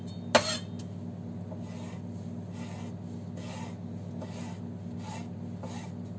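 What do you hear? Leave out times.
Kitchen knife on a wooden cutting board as a red pepper is seeded and cut.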